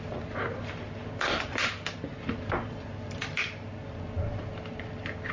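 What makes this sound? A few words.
clinking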